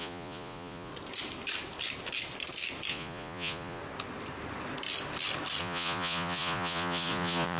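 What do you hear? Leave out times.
Hand ratchet wrench clicking as bolts on a car starter motor are turned.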